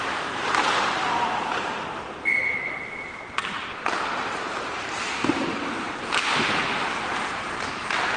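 Ice hockey play: skates hissing on the ice and sharp clacks of sticks and puck against the boards, with a referee's whistle blown once for about a second, about two seconds in.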